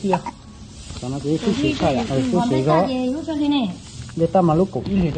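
Unhusked rice seed rustling with a steady, dry hiss as hands stir and scoop it inside a woven plastic sack, under people talking.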